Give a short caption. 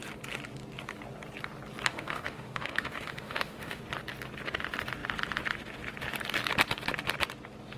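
Clear plastic bag crinkling with irregular crackles while tapioca flour is shaken out of it into a steel bowl.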